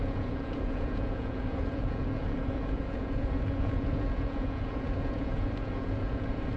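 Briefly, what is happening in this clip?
Bicycle riding along a paved path: a steady rush of wind and tyre noise with a steady hum underneath.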